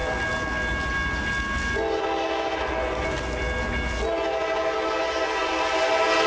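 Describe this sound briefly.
A CSX freight locomotive's air horn sounds the grade-crossing signal as the train approaches.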